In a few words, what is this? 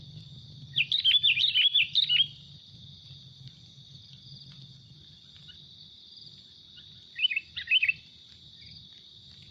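bulbul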